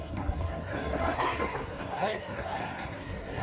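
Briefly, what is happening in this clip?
Basketball dribbling on a hardwood gym floor during a game, with voices of players and spectators echoing in the gym.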